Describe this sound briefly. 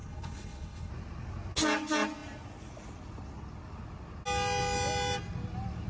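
Train horns on a lifted Ford F-450 pickup sounding over the low rumble of the truck's engine.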